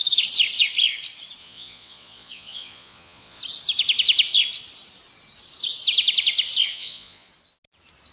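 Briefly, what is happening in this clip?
A songbird singing faintly.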